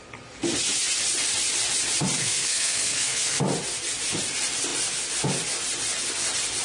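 Fine sandpaper rubbed by hand in quick back-and-forth strokes over a chalk-painted wooden console, smoothing the white paint finish. It starts about a second in, with a few dull knocks along the way.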